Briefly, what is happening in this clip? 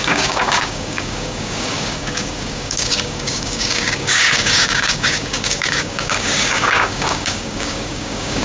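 Glossy comic book pages being turned and smoothed flat by hand: three bursts of paper rustling and crinkling with quiet stretches between.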